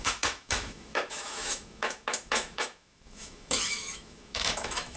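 Metal kitchen utensils clinking and scraping against a garlic press and a glass bowl: a string of sharp, uneven taps and clicks with short scrapes between them, as minced garlic is added to a bowl of tomato sauce.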